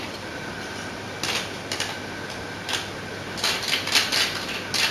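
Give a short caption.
Irregular clicks and clatter of model railway track and rolling stock being handled and fitted together on a layout, in small clusters of sharp clicks with pauses between.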